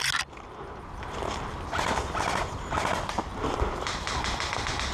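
Footsteps hurrying over dry leaf litter on a forest floor, a quick crunching rhythm that turns fast and even in the second half. A loud, short crackling burst comes right at the start.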